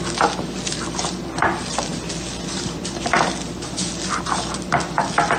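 Hands kneading a shaggy flour-and-oatmeal dough in a ceramic bowl: faint, scattered soft taps and squishes of dough and fingers against the bowl, several in quick succession near the end, over a faint steady hum.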